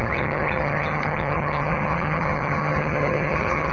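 Steady outdoor background hum, with a few short high chirps in the first second and a half.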